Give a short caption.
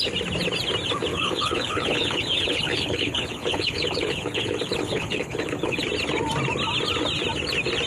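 A flock of young chickens cheeping continuously, many short high peeps overlapping.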